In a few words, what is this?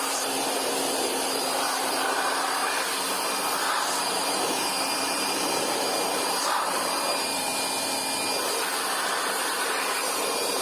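air blower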